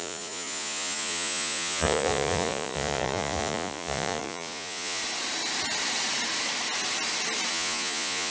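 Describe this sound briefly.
Model jet turbine of an RC jet dragster running on a static stand, a high whine over a steady roar.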